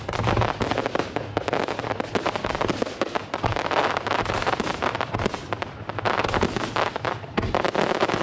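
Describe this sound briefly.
Aerial fireworks display: shells bursting in quick succession, many sharp bangs over a continuous crackle, with a few short lulls.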